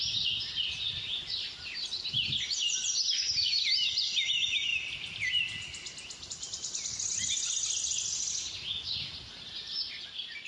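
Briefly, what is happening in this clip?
Many small birds chirping and twittering at once, a dense chorus of short overlapping calls.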